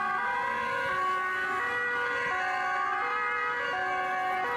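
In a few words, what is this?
siren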